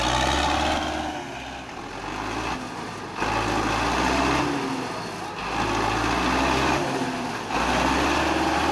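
Farm tractor's diesel engine revving hard and easing off in turns as the tractor works through deep, wet mud.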